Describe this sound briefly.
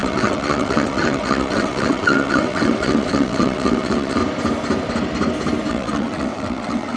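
Metal lathe running as a cutter in the chuck cuts worm-gear teeth into the rim of a metal disc, with a fast, even cutting chatter over the steady machine hum.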